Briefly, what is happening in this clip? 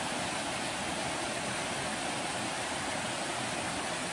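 Valley creek water flowing steadily.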